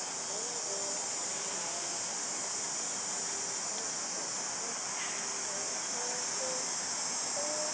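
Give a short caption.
Steady, high-pitched buzzing of an insect chorus, crickets or cicadas, holding on without a break.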